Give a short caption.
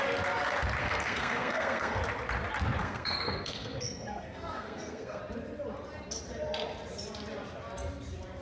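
Basketball bouncing on a hardwood gym floor during play, with spectators and players shouting.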